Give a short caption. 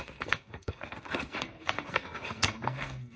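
Paper mailing envelope being torn open and handled by hand.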